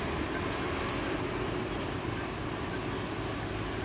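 Mitsubishi HD 125 PS medium bus driving away along the road, its diesel engine and tyres making a steady rumble.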